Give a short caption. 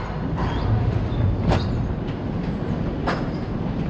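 Train running on the tracks.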